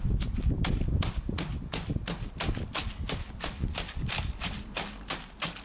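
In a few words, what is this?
tamping board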